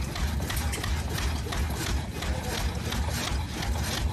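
Small antique engine-driven drag saw running on a log, with a sharp, even beat about three times a second over a steady low throb.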